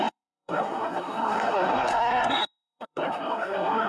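Overlapping voices chattering in a football stadium. The sound cuts out to dead silence twice, briefly, once just after the start and once about two-thirds of the way through.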